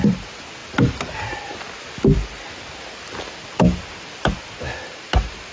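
Hudson Bay axe chopping into wood, about five sharp strikes at uneven intervals.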